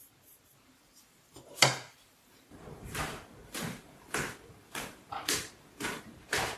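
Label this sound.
footsteps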